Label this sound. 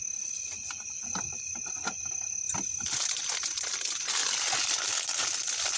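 plastic packet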